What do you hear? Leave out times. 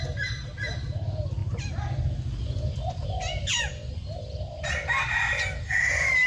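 Red-breasted parakeets calling.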